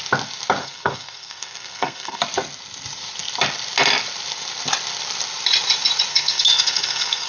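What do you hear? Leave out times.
Chopped okra sizzling in a frying pan while a wooden spatula stirs it, knocking and scraping against the pan.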